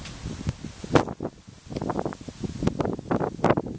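Gusty wind buffeting the microphone, with the tree's leaves rustling. The gusts come unevenly, sharpest about a second in and again in the last two seconds.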